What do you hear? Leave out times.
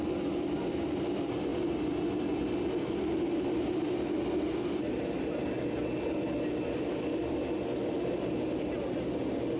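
Jet aircraft engine noise, a loud steady drone.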